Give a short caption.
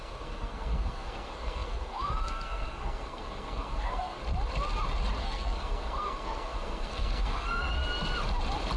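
River water rushing and splashing around a kayak's bow as it runs through a riffle, with low rumble from wind on the microphone.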